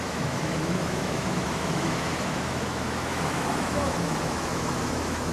graz iv. - an der mur
an der mur